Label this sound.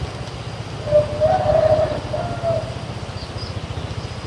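bird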